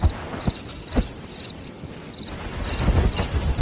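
Footsteps on a hard floor, a few scattered steps that bunch up and get louder near the end, over crickets chirping steadily in the background.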